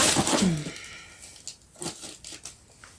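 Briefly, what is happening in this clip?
Plastic-sleeved cross-stitch kits rustling and crinkling as they are handled and filed into a plastic storage box.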